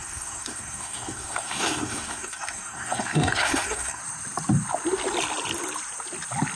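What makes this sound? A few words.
kayak paddle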